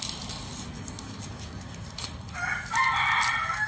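A rooster crowing once, a long call that starts a little past halfway and runs on past the end. Before it, faint rustling and crackling of coconut palm leaflets being plaited by hand.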